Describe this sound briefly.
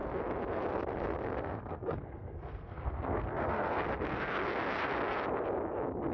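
Wind buffeting the microphone.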